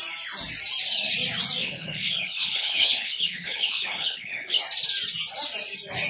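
Many caged songbirds chirping and whistling at once, a dense overlapping chorus of short high calls with no pause.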